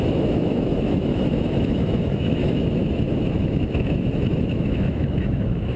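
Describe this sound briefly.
Steady wind rush on the microphone of a camera mounted on a moving car, with the car's engine and tyre noise underneath.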